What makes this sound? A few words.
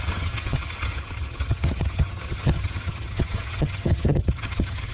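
welding arc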